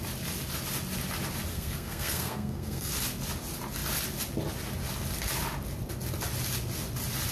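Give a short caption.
Plastic bubble wrap being handled and pulled open by hand, crinkling and rustling now and then.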